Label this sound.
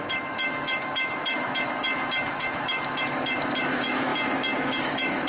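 crossing bell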